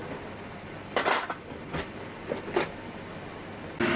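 A steel pot of water with ginger and brown sugar boiling on a stove: a steady hiss with a few short knocks or pops, the first about a second in and others near three seconds.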